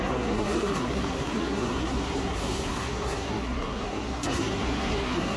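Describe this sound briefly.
New York City subway train (an R62A car on the 1 line) pulling into the station and standing at the platform: a steady rumble of wheels and motors on the rails.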